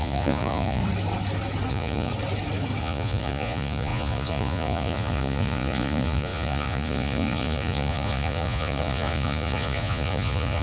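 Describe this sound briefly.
Garden water feature trickling and splashing steadily into a pond, with a steady low hum underneath.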